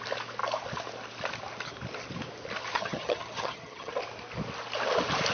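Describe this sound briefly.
Dogs wading through shallow pond water.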